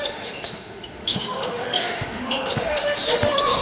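A basketball dribbled on a hardwood gym floor, a series of short bounces, with voices of players and crowd in the background.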